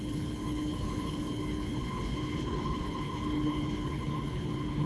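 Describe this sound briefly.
EMU3000 electric multiple unit pulling slowly out of the station: a steady rumble from its wheels with a steady high whine over it.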